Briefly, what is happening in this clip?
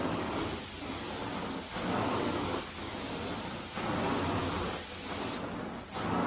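Carpet-cleaning equipment running steadily.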